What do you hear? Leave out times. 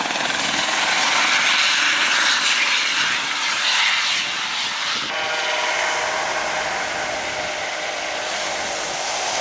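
Eurocopter EC120 light helicopter running.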